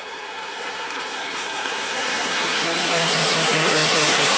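Propeller aircraft flying in on approach to land, its engine drone growing steadily louder as it nears, the pitch sinking slightly toward the end.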